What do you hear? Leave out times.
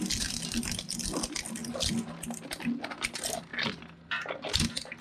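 Industrial shredder's steel cutter blades turning under a steady motor hum, repeatedly knocking and rattling against a large pair of Celestron binoculars that bounce on the blades without being caught.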